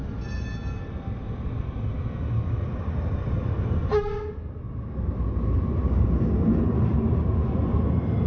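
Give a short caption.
Light-rail trains in an underground station: a steady rumble of trains running.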